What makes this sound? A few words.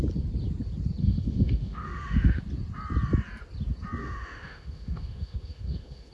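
crow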